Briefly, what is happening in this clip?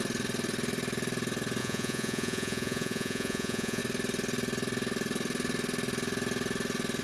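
Small engine aboard a fishing boat running steadily at idle, its pitch and level unchanging.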